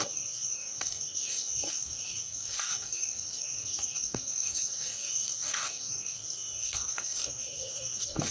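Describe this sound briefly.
Crickets trilling steadily at night, one continuous high-pitched ring, with scattered light clicks and taps over it.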